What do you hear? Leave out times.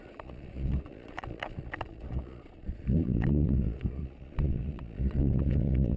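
Mountain bike riding downhill over snow and then gravel: tyres crunching, the frame and parts rattling with frequent sharp clicks and knocks over bumps, and gusts of wind rumbling on the microphone.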